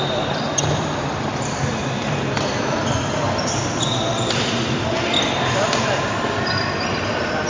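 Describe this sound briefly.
Badminton rally on a wooden indoor court: sharp racket strikes on the shuttlecock and many short, high squeaks of court shoes, echoing in a large hall over a steady low hum.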